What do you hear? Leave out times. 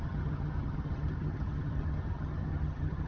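Steady low rumble of road and engine noise heard from inside a car's cabin while cruising on an expressway.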